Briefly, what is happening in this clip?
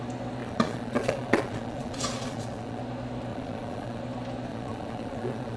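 A spoon scooping and scraping sauce out of a stainless steel mixing bowl onto chicken.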